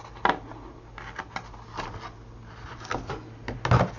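Small scissors snipping along the edge of a sheet of paper, with the paper rustling as it is handled: a scatter of short, sharp snips and crackles, the loudest two near the end.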